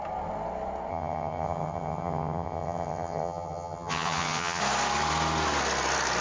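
A modified UAZ-469 off-roader's engine revving up and down several times under load as it climbs a steep grassy slope. About halfway through, a loud steady hiss comes in abruptly over the engine.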